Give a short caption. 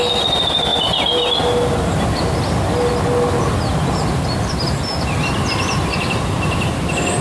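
Songbirds singing.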